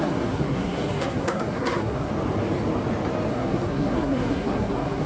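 Steady, loud background din with indistinct voices and a few sharp clicks about one to two seconds in.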